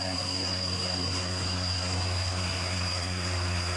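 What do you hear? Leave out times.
Road traffic.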